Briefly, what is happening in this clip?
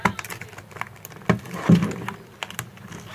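Cardboard retail box being handled and pried open by hand: scattered irregular taps and clicks of the cardboard.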